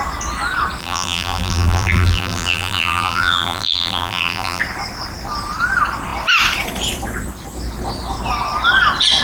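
Several birds calling: one repeats a short rising-and-falling whistled note every two to three seconds, another gives three sharp, loud chirps, and softer high twittering goes on underneath.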